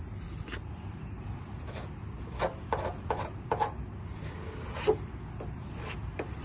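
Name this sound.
filler spreader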